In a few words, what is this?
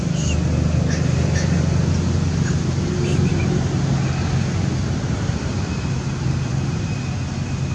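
traffic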